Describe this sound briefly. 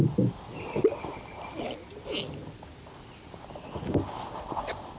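Steady high-pitched insect chorus.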